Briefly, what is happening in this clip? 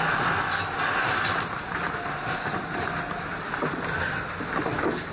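R160B Siemens subway train running on the rails: a steady rumble of wheels and track.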